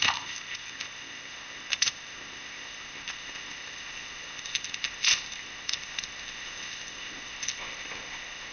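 Dry twigs and brush crackling and snapping as they are handled and broken by hand. There are about half a dozen separate bursts, and the loudest is a single crisp snap a little past halfway.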